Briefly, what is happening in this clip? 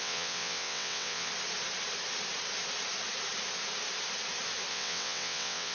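Waterfall pouring over a rock ledge into a plunge pool: a steady, even rush of falling water.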